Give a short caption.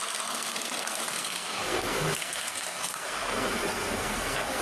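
Handheld power tool with a socket running down the steering stem nut on a motorcycle frame's head tube.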